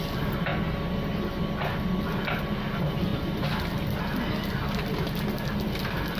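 Oil sizzling on a hot flat steel griddle as a sheet of noodles is laid on it, with a few sharp crackles, over a steady low hum.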